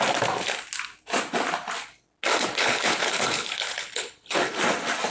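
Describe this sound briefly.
Plastic wrappers and packaging crinkling and rustling in irregular bursts, with short silent gaps, as wrapped chocolates and gifts are handled and pressed into a suitcase.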